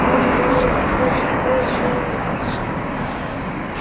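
Outdoor street noise that fades slowly, with soft bird cooing: several short low notes in the first two seconds or so.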